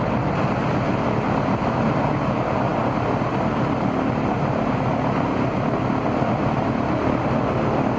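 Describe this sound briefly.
The right engine of an Ilyushin Il-14, an ASh-82T fourteen-cylinder radial, running steadily with its propeller turning. This is a ground run-up to check the engine after its oil cooler was replaced.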